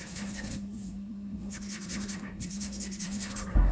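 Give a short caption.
Felt-tip marker scribbling back and forth on paper in faint, repeated strokes, colouring in a bar of a bar chart.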